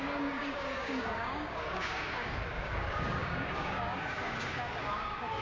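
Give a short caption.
Ice rink ambience during a youth hockey game: many indistinct voices chattering and calling out over each other, with a few sharp clacks from play on the ice.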